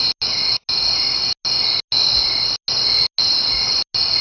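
Crickets trilling in a steady high chorus, chopped by short, complete dropouts to silence about twice a second, so the sound stutters on and off.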